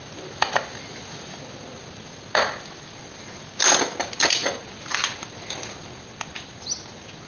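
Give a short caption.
Scattered metallic clicks and taps of a hex key working screws on a chainsaw's metal housing.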